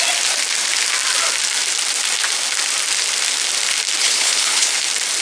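Steady hiss of falling water, dense with small drop-like ticks, in the manner of rain on surfaces.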